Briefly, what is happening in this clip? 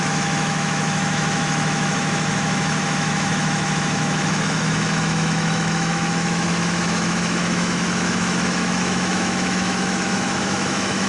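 24-valve 5.9-litre Cummins turbo diesel in a 2001 Dodge Ram 2500 running steadily at a held engine speed.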